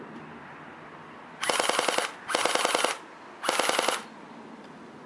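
Well R2 Scorpion electric airsoft machine gun firing three short full-auto bursts, each about half a second of rapid rattling shots, a second or so apart.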